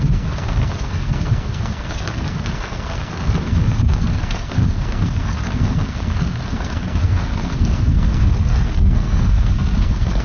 Soundscapes > Nature
Heavy Rain and Thunder
Heavy rain with a peal of thunder
Rain, storm, thunder, weather